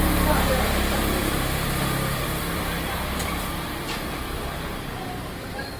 Minyou St., Banqiao Dist., New Taipei City - Walking through the market
Walking through the market
Sony PCM D50+ Soundman OKM II